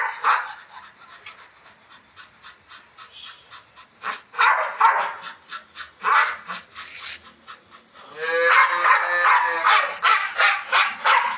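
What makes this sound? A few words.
dog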